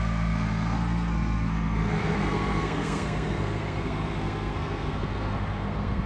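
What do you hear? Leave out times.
Large Cat wheel loader's diesel engine running steadily under load as it tows a heavy trailer.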